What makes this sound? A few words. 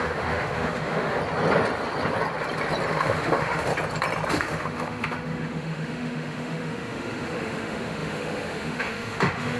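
excavator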